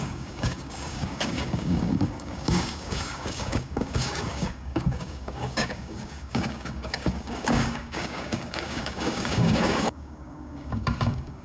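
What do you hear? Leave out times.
Cardboard box being opened and handled: flaps scraping and rustling, with several sharp knocks and taps.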